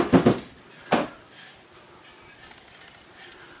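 Pieces of wood handled on a countertop: a quick clatter of three or four knocks in the first half second and a single knock about a second in, then quiet room tone.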